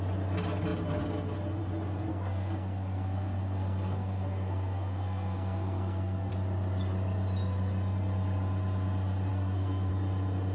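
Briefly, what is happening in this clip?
Bobcat MT85 mini track loader's diesel engine running steadily.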